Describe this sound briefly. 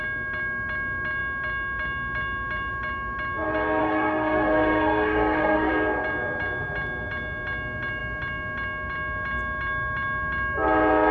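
Railroad grade-crossing bell dinging steadily and rapidly while a CSX freight locomotive approaches.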